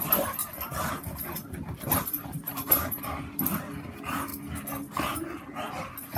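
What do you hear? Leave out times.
Two bulldogs play-fighting, making short, irregular dog sounds as they wrestle.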